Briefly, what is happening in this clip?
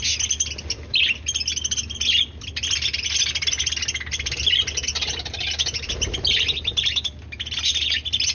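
A large flock of budgerigars chirping and chattering continuously, many birds calling over one another.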